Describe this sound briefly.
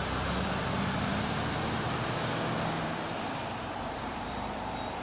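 Truck engine and tyre noise on the road.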